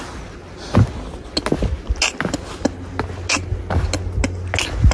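Footsteps going down stone steps: scattered light taps and sharp clicks at an uneven pace.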